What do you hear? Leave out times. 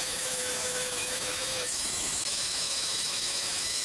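Handheld electric angle grinder running steadily against pallet wood, its motor whine holding a nearly constant pitch.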